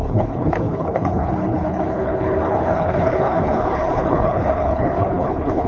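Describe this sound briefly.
Small boat's engine running steadily underway, with wind and water noise.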